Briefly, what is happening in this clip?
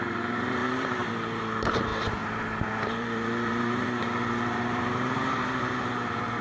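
Polaris snowmobile engine idling low with a few sharp clicks.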